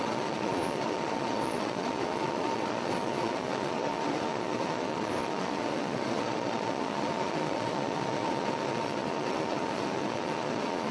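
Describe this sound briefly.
Aircraft engines running steadily, heard from inside the cabin: a loud, unbroken rush with a thin steady whine in it.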